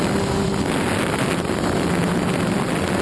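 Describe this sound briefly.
DJI Phantom quadcopter's motors and propellers, a loud steady buzzing whine heard from the GoPro mounted on the drone.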